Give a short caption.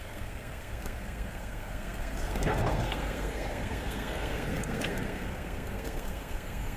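Road traffic going by: a steady rumble of cars and trucks.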